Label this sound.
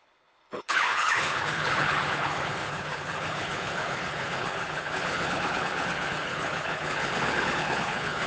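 motorcycle engine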